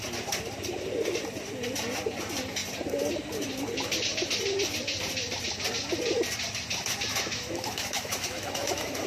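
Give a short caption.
A flock of domestic pigeons cooing continuously in low, wavering calls, with a few sharp taps among them.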